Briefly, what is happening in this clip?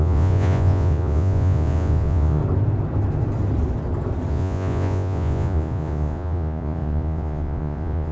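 Bus running at speed: steady engine and road noise.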